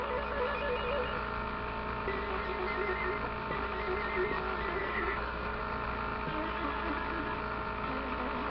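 Steady electrical hum, with a faint, distant voice wavering over it.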